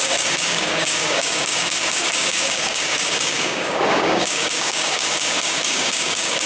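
Airsoft gun firing rapid single shots, about five sharp cracks a second, with a short rush of noise about halfway through.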